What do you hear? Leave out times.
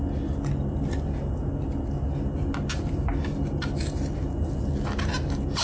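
Kitchen knife prying and scraping fresh coconut meat away from the shell: a few scattered sharp clicks.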